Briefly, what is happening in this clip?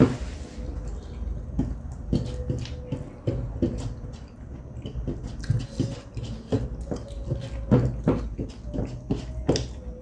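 Close-up mouth sounds of eating: chewing and lip-smacking with many short wet clicks, mixed with soft squishes of fingers working rice and curry on a metal plate.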